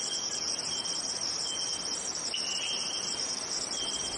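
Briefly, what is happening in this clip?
Insect chorus: a steady high trill that never breaks, with short chirps scattered over it.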